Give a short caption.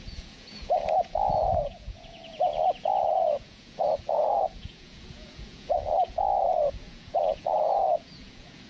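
Spotted dove cooing: about a dozen low, round coos, mostly in pairs, repeated in phrases with short gaps between them. Faint high chirps of small birds sound behind it.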